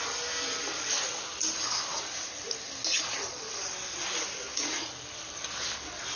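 Raw chicken being stirred into sizzling masala in a steel kadhai with a metal spoon: a steady sizzle with the spoon scraping and clacking against the pan three times.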